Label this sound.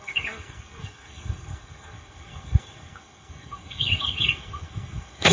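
air rifle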